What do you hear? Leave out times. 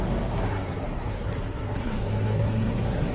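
1952 Ford F1's original flathead V8 running as the truck is driven, heard from inside the cab.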